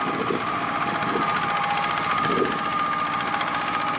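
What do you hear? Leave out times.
Single-cylinder diesel engines of Kubota walk-behind power tillers running hard under load in mud. The sound starts as one close, steady engine note.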